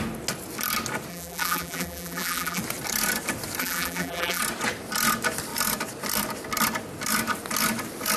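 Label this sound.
ratchet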